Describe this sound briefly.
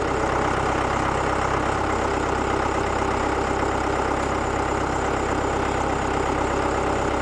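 John Deere 6420 tractor's diesel engine running steadily while its front loader hoists a heavy load.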